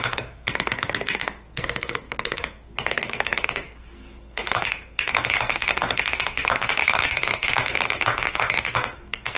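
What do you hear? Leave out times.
Typing on an Adam kit custom mechanical keyboard in a LEGO-built case, fitted with lubed Akko Lavender Tactile switches and GMK keycaps, with tape mod and PE foam: a dense run of key clacks.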